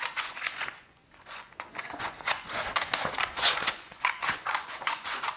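Scissors cutting a long strip of yellow craft paper: a quick run of crisp snips and paper crackle, with a short lull a little over half a second in.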